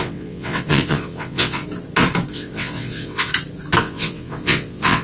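Sharp plastic clicks of RAM slot retention latches being snapped open and memory sticks pulled from their DIMM slots on a desktop motherboard. There are about seven irregularly spaced clicks over a faint steady hum.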